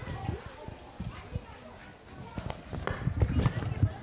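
Scattered knocks and thumps, sparse at first and then several sharper ones close together in the last second or so, over a low background of faint voices.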